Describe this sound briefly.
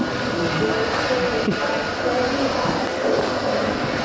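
Electric hand dryer running steadily in the toilets, whirring with a faint whine.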